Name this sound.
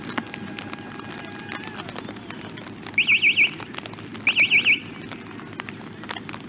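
whistle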